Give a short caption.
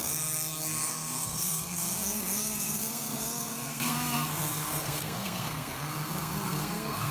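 Several large-scale petrol RC cars racing, their small two-stroke engines revving up and down and overlapping one another without a break.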